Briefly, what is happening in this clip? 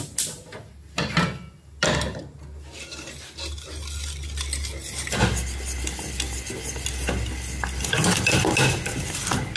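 Kitchen utensils clinking and scraping against dishes as ingredients are stirred and mixed, in several stretches broken by short pauses, with a few sharp clinks.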